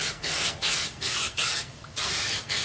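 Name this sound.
spray can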